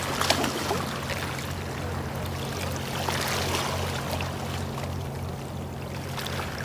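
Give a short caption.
Sea water lapping and trickling among rocks.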